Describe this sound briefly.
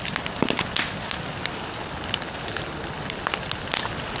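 Wood campfire burning, crackling with irregular sharp pops over a steady hiss.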